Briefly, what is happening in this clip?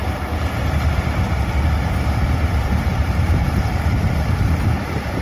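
Preet 987 combine harvester running steadily as it works the field.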